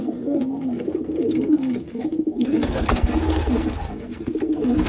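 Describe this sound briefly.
Racing pigeons cooing in a loft.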